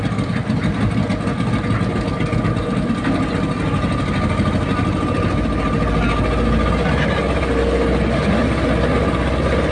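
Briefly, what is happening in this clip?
A small boat's engine running steadily under way.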